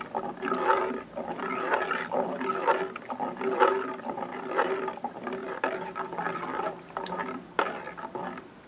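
Thick plantain porridge being stirred in a large pot with a metal spoon, making a wet, gloopy sound with each stroke, about two strokes a second. The stirring stops just before the end.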